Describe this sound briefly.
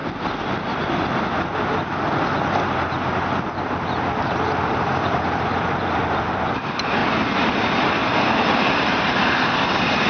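Jet engines of an Airbus A320-family airliner on landing approach, passing low overhead.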